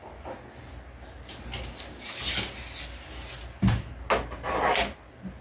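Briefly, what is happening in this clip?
Floor squeegee with a cleaning cloth scraping along the floor and knocking against a wooden wardrobe.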